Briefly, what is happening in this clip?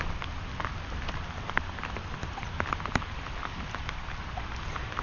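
Light rain pattering as many irregular small ticks over a steady low rumble.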